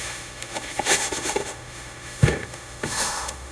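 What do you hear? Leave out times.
Scattered light knocks and clicks of a white plate against an aluminium ring cake pan as a baked cake is flipped out of the pan onto the plate.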